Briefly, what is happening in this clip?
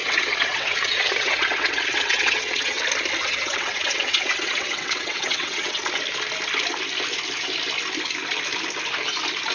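Water from a small garden waterfall falling and splashing steadily onto stone, a constant hiss of running water.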